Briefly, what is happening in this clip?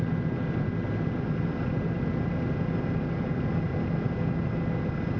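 Helicopter in flight, heard from on board: a steady low drone of engine and rotors with a thin, steady high whine over it.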